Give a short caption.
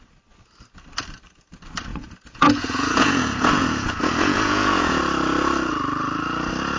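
Honda CRF450 four-stroke single-cylinder dirt bike engine, heard from the rider's position, running and revving as the bike rides over gravel.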